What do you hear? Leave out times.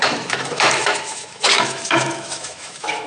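Irregular metallic clinks and knocks, about eight, some ringing briefly: hands and tools working at the spark plug boot in the cramped space around a Kawasaki twin-cylinder mower engine.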